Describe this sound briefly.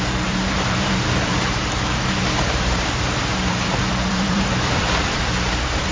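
Outboard motor running steadily at trolling speed, a constant low hum under the rushing wash of its wake.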